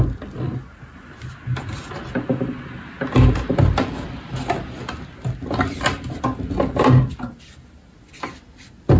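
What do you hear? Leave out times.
12 V sealed lead-acid batteries being pushed and fitted back into the plastic case of a UPS: irregular knocks, clunks and scraping of plastic on plastic, with a few louder knocks scattered through.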